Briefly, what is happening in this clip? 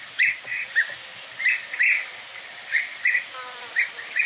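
European bee-eaters calling: a dense stream of short, rolling, liquid 'prruip' calls from several birds, overlapping at times.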